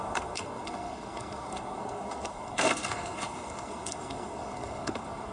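An unsharpened CAS/Hanwei Tinker longsword striking a plastic jug target in a single sharp cutting blow about three seconds in, with a few light clicks of handling before it.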